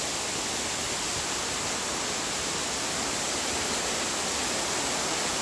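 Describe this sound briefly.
Waterfall and stream water rushing steadily over rocks.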